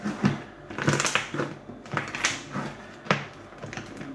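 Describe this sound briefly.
Fluffy slime made of glue and shaving foam being pressed and kneaded by hand, giving off sharp popping clicks from trapped air.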